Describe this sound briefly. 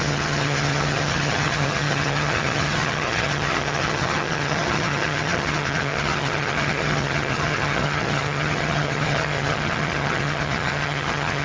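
Model train running along the layout's track.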